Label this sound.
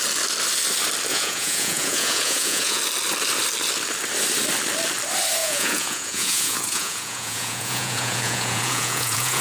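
rooster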